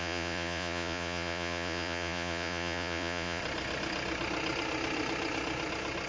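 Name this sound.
truck engine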